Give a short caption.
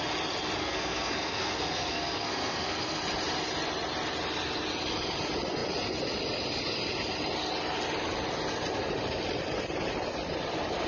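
Steady engine drone with a continuous rushing hiss, as a high-pressure water jet washes porcelain substation insulators.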